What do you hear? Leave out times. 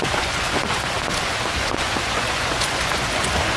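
Heavy rain falling on forest foliage, a steady hiss with frequent sharp, irregular taps of drops striking close by.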